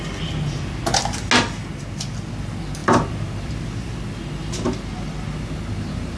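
A few short clicks and knocks of plastic Play-Doh tubs and lids being handled, two of them sharp and much louder than the rest.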